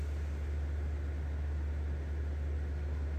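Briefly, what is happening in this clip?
Steady, loud low drone of idling diesel railway equipment under a station shed, unchanging throughout.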